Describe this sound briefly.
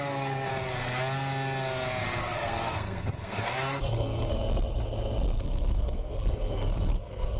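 Racing hovercraft engine heard close up from on board, its pitch rising and falling again and again as it is revved up and down.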